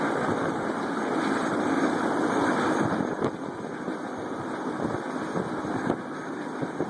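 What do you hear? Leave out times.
Eurocopter AS350 Astar helicopter running on the ground after landing, its turbine engine and turning main and tail rotors making a steady rushing noise.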